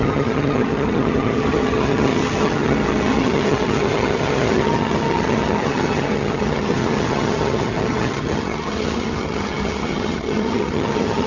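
Outboard engines of a high-performance powerboat running near full throttle at about 6700 rpm, a steady engine hum under loud wind and water rush. Partway through, the engine tone gives way to mostly rushing noise, and the low rumble drops out briefly near the end.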